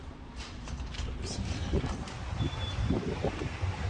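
Low rumble of wind and handling noise on a phone microphone as it is carried outdoors, with a few light clicks and knocks from walking.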